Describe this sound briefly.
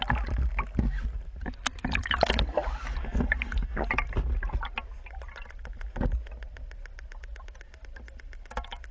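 Underwater sound through a camera housing: a steady low rumble of water moving past the pole-mounted camera, with many sharp clicks, a rapid buzzing pulse train and a few brief rising whistles from a pod of pantropical spotted dolphins.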